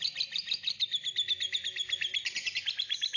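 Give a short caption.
Lovebird 'ngekek' call.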